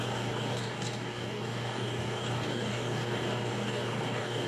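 Metal lathe running steadily with a constant hum, between cutting passes. A couple of light, sharp clicks come about a second in as the carriage handwheel is worked.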